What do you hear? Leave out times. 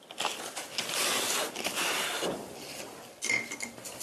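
Small painting tools and jars being handled at a work table: scraping and rustling.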